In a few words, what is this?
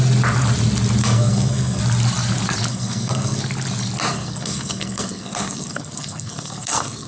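simmering pot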